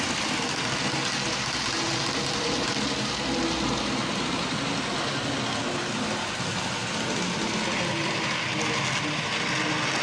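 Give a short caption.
Graham Farish N gauge Class 56 model diesel locomotive running with its coaches.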